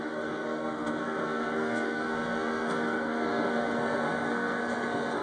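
Braun UVL wheelchair lift's electro-hydraulic pump motor running steadily as it raises the platform, a level hum that grows slightly louder and cuts off just before the end when the lift reaches the door.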